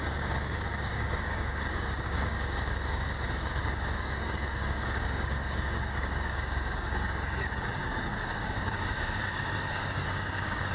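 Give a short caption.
Cessna 172's piston engine and propeller droning steadily, heard from inside the cockpit on a landing approach.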